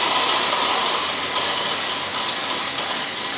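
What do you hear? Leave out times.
Steam hissing through the Java WSD18-060 coffee machine's cappuccino frother as it draws milk up a tube from the jug and foams it into the cup.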